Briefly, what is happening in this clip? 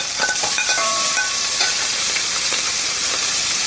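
Chopped red bell pepper and green onion sizzling steadily in hot olive oil in a heavy-bottomed pot.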